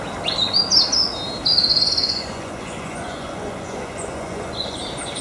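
A small songbird sings one short, high phrase about half a second in, ending in a fast trill, and gives a few faint high chirps near the end, over a steady background hiss.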